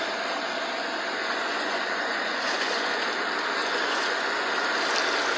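Farm tractor wading through deep floodwater: the engine running under a steady rushing of churned water, growing slightly louder.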